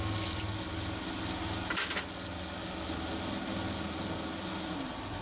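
Chinese mini lathe running with a steady high motor whine while a flat file rubs against a small brass collar spinning in the chuck, chamfering its edge. The lathe slows near the end.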